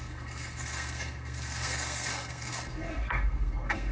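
Butter knife scraping across a slice of toasted banana bread as butter is spread, then two short clinks of the knife against a dish near the end.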